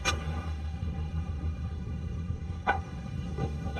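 Two short vehicle horn toots about two and a half seconds apart, over the steady low rumble of a slow convoy of trucks and escort vehicles passing through an intersection.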